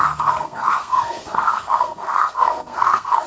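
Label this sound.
ladle stirring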